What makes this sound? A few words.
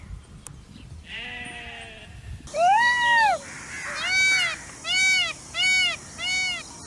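farm animals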